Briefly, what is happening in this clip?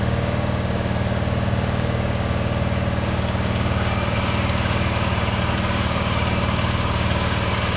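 A few faint knocks.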